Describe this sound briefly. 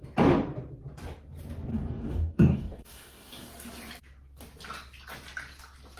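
Bathroom sink sounds.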